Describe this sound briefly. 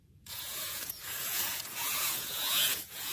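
The electric motor and geared drivetrain of a scale RC crawler whir in short stop-start bursts of throttle as it climbs a pile of dead branches. Dry sticks and leaves scrape and rustle under its tyres.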